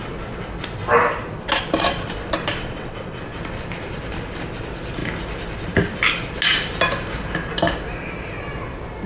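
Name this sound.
cutlery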